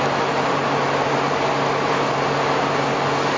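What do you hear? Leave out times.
Suzuki Every kei van with Auto Gear Shift cruising at a steady speed, heard from inside the rear cargo area. The engine and drivetrain give a steady hum at constant pitch, with no gear change, over the hiss of tyres on a wet road.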